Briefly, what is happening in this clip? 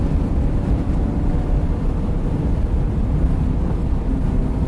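BMW E36 engine heard from inside the car, accelerating on track with its pitch climbing steadily.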